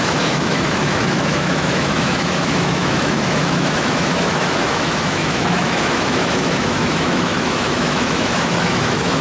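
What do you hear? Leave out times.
Steady rushing and bubbling of water churned by a spa pool's hydromassage jets.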